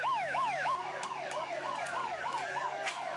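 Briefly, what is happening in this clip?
Two or more vehicle sirens sounding at once, one in a fast yelp and another in a slower rising-and-falling wail. A few sharp bangs cut through.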